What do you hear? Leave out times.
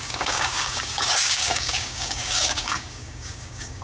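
Plastic and paper packaging of a craft kit being handled: scattered crinkles and light taps.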